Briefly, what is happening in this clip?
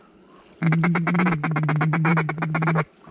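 Duck call blown in mallard-style runs of quacks, some long strings and some short, fast chattering bursts.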